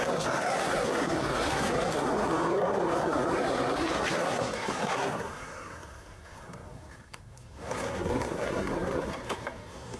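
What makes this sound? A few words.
skateboard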